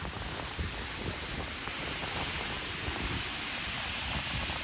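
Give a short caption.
Wind buffeting the microphone in irregular low gusts, over the steady hiss and wash of small waves breaking along the shore.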